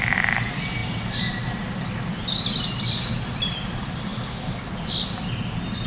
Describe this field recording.
pond, late afternoon, frogs and bumblebees